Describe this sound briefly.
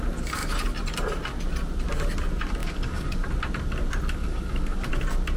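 Light, irregular clicks and small rattles of wires and push-on spade terminals being handled and fitted onto an HVAC control board. A steady low hum runs underneath.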